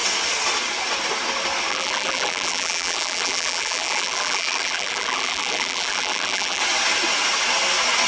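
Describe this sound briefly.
Large vertical band saw running and cutting lengthwise through a squared timber: a steady, high hiss that grows and fades a little as the feed goes on.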